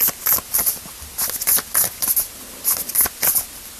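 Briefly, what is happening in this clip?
Tarot cards being shuffled and handled by hand.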